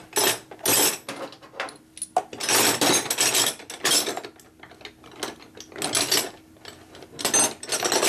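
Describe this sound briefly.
Metal hand tools clinking and clattering in bursts as a toolbox drawer is rummaged through for a socket extension.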